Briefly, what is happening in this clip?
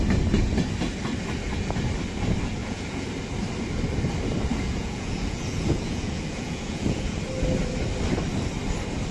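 Freight train of empty container flat wagons rolling past at close range: a steady rumble of steel wheels on the rails, with scattered knocks from the wheelsets.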